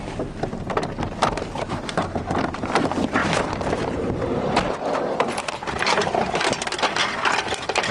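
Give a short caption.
Low rumble of a moving vehicle with clattering handling noise.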